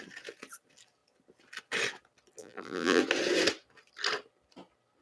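A man eating something crunchy close to the microphone: a string of short crunching bites and chewing, the longest stretch of crunching about three seconds in.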